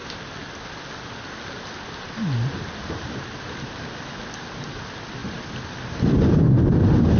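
Steady rain falling during a summer thunderstorm, with a short low sound about two seconds in. About five and a half seconds in, a loud peal of thunder breaks in and rolls on, low and heavy, strongest just after it starts.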